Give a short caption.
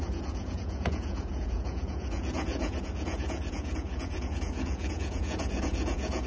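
Graphite pencil shading on paper.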